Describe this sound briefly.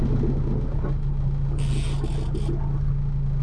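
Motorboat engine running steadily at trolling speed, a constant low hum, with four short hissing bursts spread through it.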